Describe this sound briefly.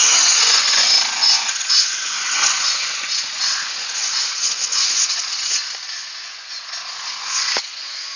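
Off-road motorcycle engines revving hard as riders pass close by.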